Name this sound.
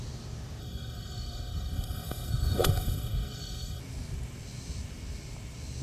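golf club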